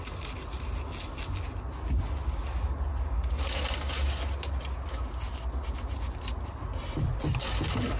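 Plastic and paper packaging rustling and small plastic plant pots clicking as potted cacti are unwrapped and set down in a plastic tray, with one sharp thump about two seconds in. A steady low hum runs underneath.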